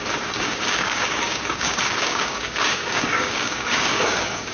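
Green beans and peas shaken from a plastic bag into a steel pot, the pieces dropping in with scattered small clicks and rattles and one louder clack nearly three seconds in.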